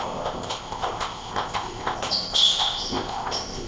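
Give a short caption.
Table tennis balls clicking against tables and bats, with several rallies going at once, and short high squeaks scattered through.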